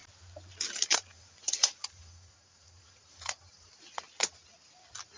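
Irregular sharp snaps and rustles of leaves and stems as someone pushes on foot through dense undergrowth and tall grass.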